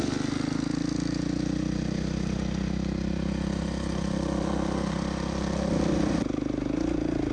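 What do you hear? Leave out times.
A Honda dirt bike engine running loud under throttle, its pitch rising and falling as the rider works over a rough trail, with clatter from the bike.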